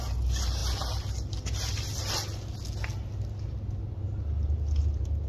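Rustling and handling noises, a run of short scuffs in the first half with the loudest just after two seconds and a single click at about three seconds, over a steady low hum.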